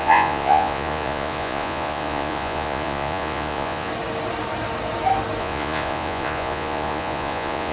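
A cat inside a pet drying cage gives three short mews in quick succession about half a second in, and one more around the middle, over the steady hum of the cage's drying fan.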